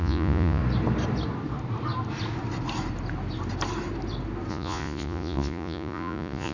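Kitchen knife cutting cooked clam meat on a wooden chopping board, scattered short knocks, with chickens clucking in the background.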